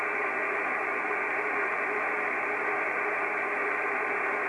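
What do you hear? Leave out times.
Kenwood TS-680S transceiver on 50.148 MHz giving a steady hiss of band noise between transmissions, with no station on frequency. The hiss is cut off above about 2.7 kHz by the receiver's narrow filter, and a few faint steady whistles sit in it.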